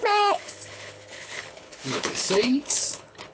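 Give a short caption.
Crinkling and rustling from a packet being handled as a seed mix is sprinkled onto smoothie bowls, with scattered small clicks.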